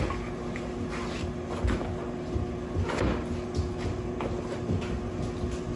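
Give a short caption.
Husky puppy pawing and tugging at a fabric pop-up tent on a hardwood floor: scattered soft knocks and rustles.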